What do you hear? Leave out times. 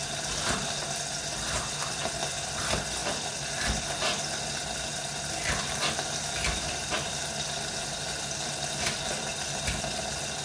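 Steady sizzle of hot oil frying in a pan, with irregular sharp taps of a knife on a plastic cutting board as green pepper is cut into strips.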